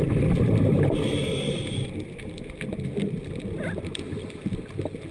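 Underwater rumble and bubbling from a scuba dive, heard through the camera's waterproof housing, loudest in the first second. Scattered sharp clicks run through it, and a faint high whine lasts about a second early on.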